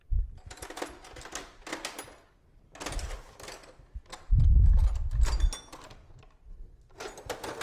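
Metal hand tools clinking and rattling in irregular bursts, as if someone is rummaging through tools, with some ringing metallic clinks and a heavy low thud about four and a half seconds in.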